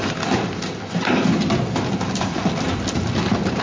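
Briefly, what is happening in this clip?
Hoofbeats of a pinto pony going round on a lunge line over soft arena footing, a run of dull repeated knocks.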